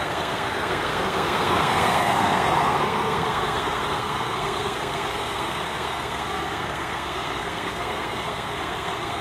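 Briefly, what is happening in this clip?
Fire truck engines running.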